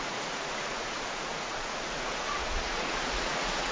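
Creek water rushing steadily over small cascades and rock ledges, with a couple of brief low bumps about two and three seconds in.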